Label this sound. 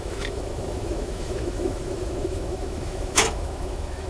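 plastic wrapping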